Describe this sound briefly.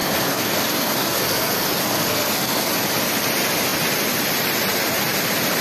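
Düden Waterfall: a loud, steady, even rush of falling water.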